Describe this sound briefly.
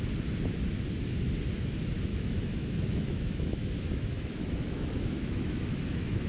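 Wind buffeting the microphone outdoors: a steady, loud low rumble with a hiss above it and no pauses.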